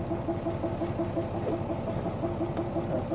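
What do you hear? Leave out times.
Diesel engine of a 1999 Nissan Diesel Space Runner (KC-RM211GAN) midibus idling steadily with an even, rapid pulse while the bus stands at a stop.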